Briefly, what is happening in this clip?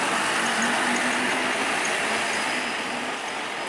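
Scania N230UD double-decker bus's five-cylinder diesel engine pulling away from a stop and driving off.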